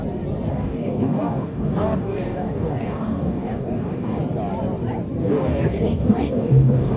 Cardboard House Bakery, Hornby Island, BC, Canada - Pizza order ready. Also Amani Marimba band!
The family's pizza order is called out. Hornby Island's Amani Marimba band entertains a large mellow crowd.
17 August 2015